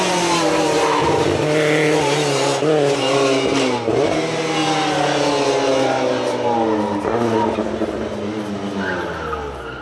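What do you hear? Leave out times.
Lancia Rally 037's supercharged 2.0-litre four-cylinder engine driven hard.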